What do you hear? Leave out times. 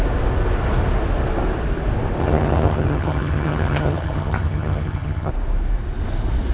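Off-road vehicle driving slowly over a rough, icy trail: a steady low rumble of engine and wind buffeting the microphone.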